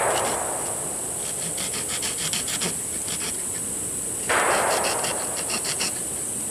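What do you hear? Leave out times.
Folding pocketknife's saw blade cutting into a wooden stick in short strokes, scoring a ring around it. The blade cuts on both the push and the pull.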